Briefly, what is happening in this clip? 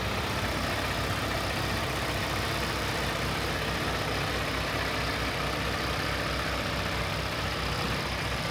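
Peterbilt 579's Paccar MX-11 inline-six diesel idling steadily.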